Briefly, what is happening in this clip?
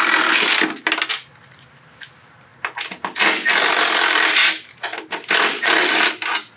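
Cordless drill/driver with an Allen bit running in a series of short bursts.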